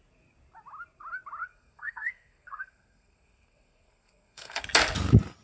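Stripe-throated bulbul giving a quick phrase of about six short, clear whistled notes. Near the end comes a louder burst of rustling and clattering, about a second long, with a dull thump in it.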